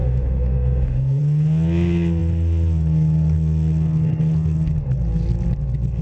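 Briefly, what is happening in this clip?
Jet ski engine running at speed.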